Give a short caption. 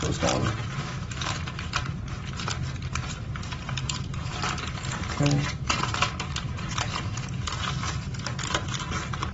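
Brown origami paper rustling and crinkling as hands fold and collapse a many-pleated model: a faint, continuous crackle, with a low steady hum underneath.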